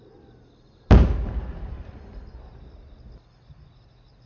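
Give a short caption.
Aerial firework shells bursting.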